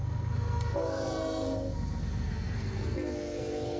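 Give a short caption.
A diesel locomotive horn on a Union Pacific GE freight locomotive sounding the grade-crossing signal.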